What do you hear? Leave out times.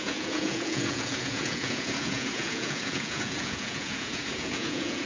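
Model trains running on a layout: metal wheels rattling over the rails with an electric motor humming, as a train of tinplate passenger coaches rolls through the station.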